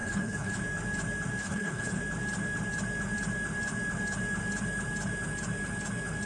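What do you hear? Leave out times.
Acrylic laser engraving machine raster-engraving: the laser head's stepper-motor drive shuttles rapidly back and forth, making a steady high whine over fast, regular ticking at each pass, with a low machine hum underneath.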